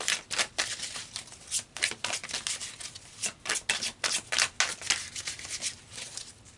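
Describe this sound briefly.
Deck of tarot cards being shuffled by hand.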